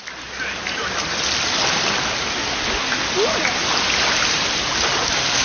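Seaside ambience: a steady wash of gentle waves and wind, fading in at the start, with a few faint, brief pitched calls in the background.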